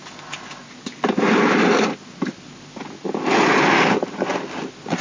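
Two short rustling scrapes, the second louder, with a few small clicks between, from trading cards being handled.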